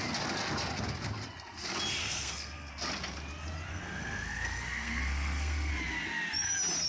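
Diesel engine of an automated side-loader garbage truck running as it drives up to the curb, with a whine that rises and then falls in pitch over the second half. A short high squeal near the end.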